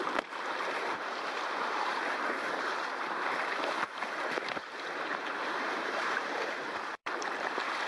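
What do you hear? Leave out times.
Whitewater rapids rushing and splashing close around a kayak running them.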